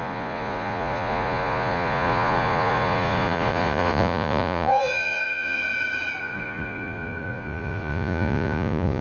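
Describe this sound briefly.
JR Hokkaido KiHa 40 single-car diesel railcar approaching, its diesel engine and wheels on the rails growing steadily louder.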